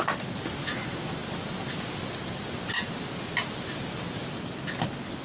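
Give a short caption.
A few light, sharp clicks and taps of hands working with paper and metal tweezers on a craft mat, about five in all.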